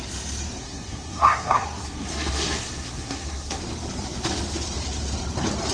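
Garbage truck's diesel engine running with a steady low hum as the truck creeps forward, with two short high chirps about a second in.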